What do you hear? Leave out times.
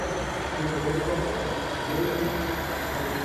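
Radio-controlled scale MAN truck's sound system playing a diesel engine, running steadily as the model drives slowly along.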